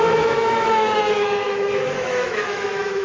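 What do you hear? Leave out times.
1000cc superbike engine at high revs passing the grandstand on the main straight.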